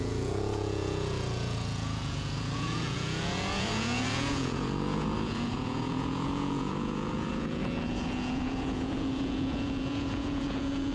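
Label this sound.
motorcycle engine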